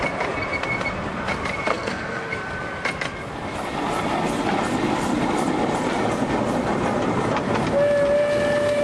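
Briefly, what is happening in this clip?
Miniature steam train running on the track: a steady rumble and clatter of the wheels and coaches.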